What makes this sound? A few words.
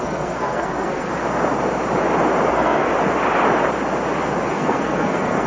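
ocean waves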